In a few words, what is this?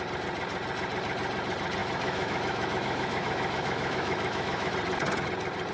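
engine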